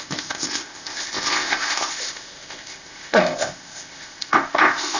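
Rustling of tissue packing paper and cardboard, then a few sharp knocks in the second half as the flat wooden panels of a Dobsonian telescope base are taken from the box and laid down.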